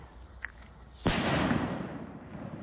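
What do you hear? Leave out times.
Consumer artillery-shell firework going off: a sharp bang as it launches from the mortar tube.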